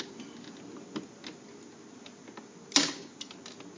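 Plastic emblem clips being pried from a car's front fascia: a few faint small clicks, then one sharp loud snap about three seconds in, a snap clip on the back of the Chevrolet bowtie emblem breaking off.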